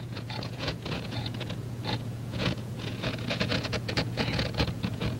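Irregular light scratching and ticking of handling noise, a camera held against a microscope eyepiece and shifted about, with a faint steady hum underneath.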